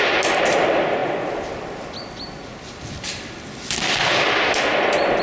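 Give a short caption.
Dragunov SVD semi-automatic rifle firing 7.62×54mmR, single aimed shots.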